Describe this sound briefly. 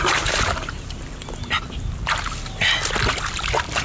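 Hands splashing and sloshing in a shallow muddy stream, in irregular short bursts, while digging into the mud and grass clumps of the bank.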